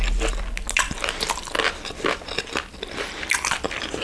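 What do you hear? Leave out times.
Close-up eating sounds of chicken curry with rice eaten by hand: many crisp crunching bites and chewing clicks, with a low rumble coming in now and then.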